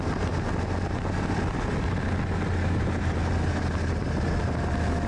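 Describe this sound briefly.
Snowmobile engine running steadily while riding over snow.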